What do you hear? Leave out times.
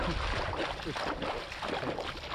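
Legs wading through shallow muddy water, churning and splashing continuously with each stride.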